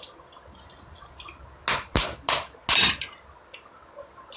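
Cooked crab shell cracking: four sharp cracks in quick succession about two seconds in.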